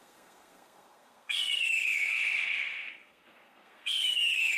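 A hawk screaming twice: each a long, rasping cry that starts high and slides down in pitch, the two about two and a half seconds apart.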